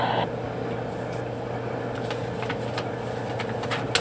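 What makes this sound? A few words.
puppy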